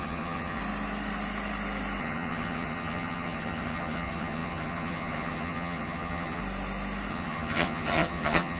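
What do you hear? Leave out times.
JCB 3DX backhoe loader's Kirloskar diesel engine running steadily while the backhoe digs. A few short sharp knocks stand out over it.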